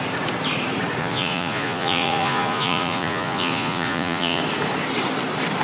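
An animal giving a series of about eight short, high-pitched calls, each falling in pitch, repeated evenly about every two-thirds of a second and stopping about two-thirds of the way through.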